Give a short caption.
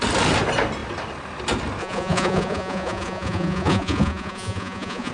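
Crane Carrier (CCC) automated side-loader garbage truck running while its hydraulic arm grabs and empties recycling carts: a steady engine and hydraulic hum broken by repeated clanks and bangs of carts and arm against the hopper.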